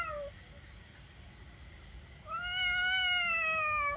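A house cat meowing twice: a short meow at the start, then a long, drawn-out meow beginning about two and a half seconds in.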